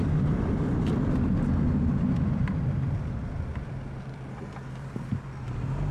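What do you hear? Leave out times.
Car engine and road noise heard from inside the moving car's cabin.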